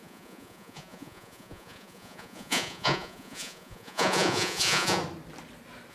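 Manual screen-printing press being worked: two sharp clunks as the hinged print head is raised off the printed jersey, then about a second of clattering and rubbing as the garment is handled on the pallet.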